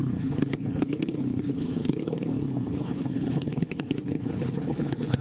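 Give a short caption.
150 cc drag-bike engines idling.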